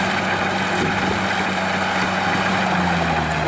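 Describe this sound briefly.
Kubota DC70 Plus rice combine harvester running steadily while cutting and threshing.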